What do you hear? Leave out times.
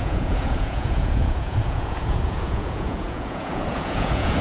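Small ocean waves breaking and washing up a sandy beach.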